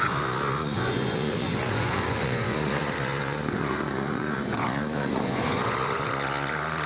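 Several pit bikes racing on a dirt track, their small single-cylinder engines revving up and down and overlapping.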